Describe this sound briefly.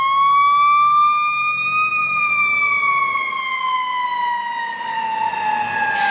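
Fire truck's diesel engine running and pulling out.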